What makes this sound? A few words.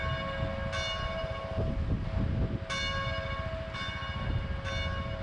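chimes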